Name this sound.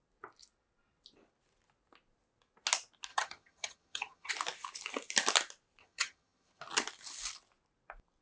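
plastic bag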